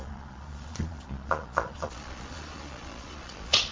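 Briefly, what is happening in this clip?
Scattered knocks and clicks of kitchen work, as a knife cuts meat on a wooden board and pieces of dough are handled on a metal table, over a steady low hum of room noise.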